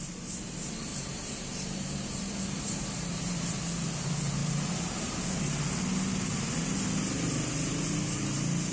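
A motor vehicle engine runs as a low, wavering hum, growing louder over several seconds and easing off near the end.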